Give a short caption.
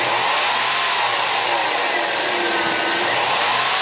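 Car engine running loud and being revved up and down several times.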